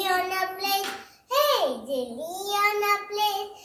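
A young girl singing alone, without accompaniment, holding long notes with a steep swoop down in pitch about midway.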